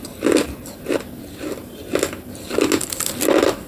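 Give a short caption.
Close-up crunching and chewing of fired clay pot pieces coated in paste.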